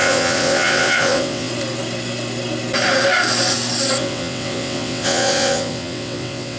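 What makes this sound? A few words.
drill press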